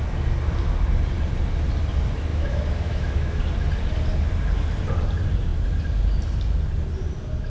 inner yard window, Piazza Cornelia Romana, Trieste, Italy - machine, church bells, spoken words